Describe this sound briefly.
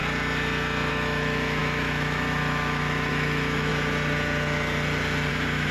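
Engine of a Turbosawmill swingblade portable sawmill running steadily with its circular blade, a constant loud note with no let-up.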